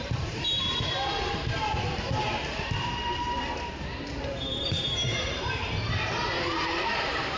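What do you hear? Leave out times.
A volleyball being bounced and struck on a hardwood gym floor.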